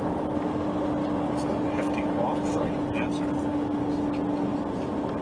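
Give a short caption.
Steady road and engine noise inside a moving tour bus on a highway.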